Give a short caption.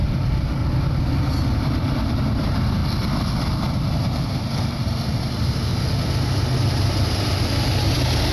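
BNSF double-stack container train passing close by: a loud, steady rumble and rattle of the wheels and cars on the rails. A group of diesel locomotives.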